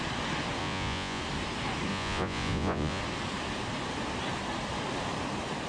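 Heavy storm surf breaking and washing up a beach, with strong wind buffeting the microphone. A brief cluster of louder bumps comes about two and a half seconds in.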